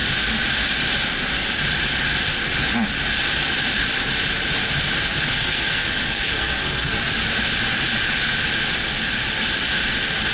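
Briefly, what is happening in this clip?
Arctic Cat snowmobile running steadily at trail speed, engine and track noise mixed with wind rush.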